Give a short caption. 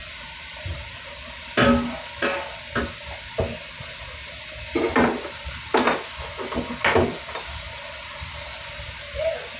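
Dishes being washed by hand in a kitchen sink.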